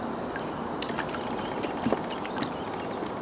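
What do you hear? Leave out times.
Bare feet swinging in still pond water: light, irregular splashing and trickling.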